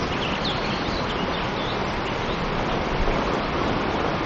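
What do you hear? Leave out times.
Steady outdoor hiss of wind and rustling.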